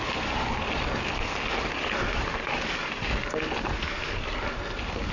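Wind buffeting the microphone of a handlebar-mounted camera over the sound of a hardtail mountain bike riding a dry dirt trail: a steady rush of tyre and wind noise with scattered sharp clicks and rattles from the bike over bumps.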